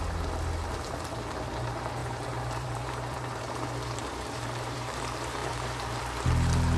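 Minced-meat and tomato sauce simmering in a pan: a steady bubbling hiss.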